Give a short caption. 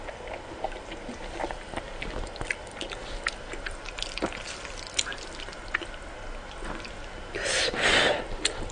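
Close-miked slurping and chewing of saucy instant noodles: about five loud slurps spread through, with soft wet chewing and mouth clicks between them.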